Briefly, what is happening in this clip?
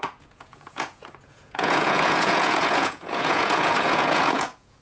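Retractable cord reel of a retro canister vacuum rewinding its power cord in three runs.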